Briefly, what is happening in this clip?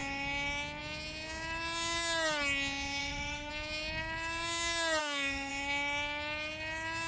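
Small model-aircraft racing engine running flat out on a control-line Slow Goodyear racer.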